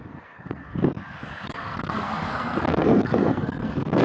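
A car going by on a two-lane highway, its noise building toward the end, with wind rumbling on the microphone.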